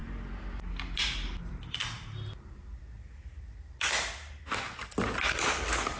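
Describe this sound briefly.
Plastic clicks and handling of a wireless earbud charging case.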